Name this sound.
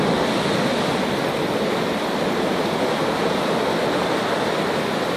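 sea water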